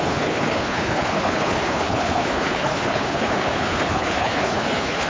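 Steady hiss and wash of sea surf breaking on a sandy beach, even in level throughout.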